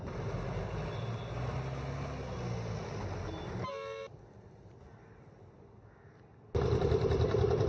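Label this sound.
vehicles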